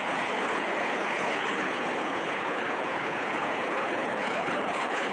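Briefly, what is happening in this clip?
Steady road traffic noise, an even wash of passing vehicles with no single engine standing out.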